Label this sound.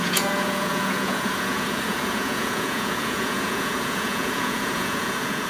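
hammer and chisel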